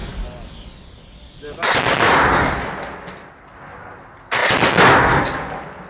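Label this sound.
gunfire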